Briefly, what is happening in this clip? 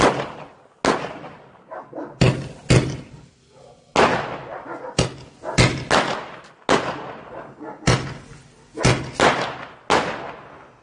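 Flashing Thunder firework candle by Mega Banger firing shot after shot.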